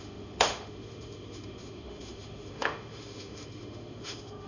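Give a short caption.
Hands folding samosa pastry strips on a work surface: soft handling and rubbing with a few sharp taps.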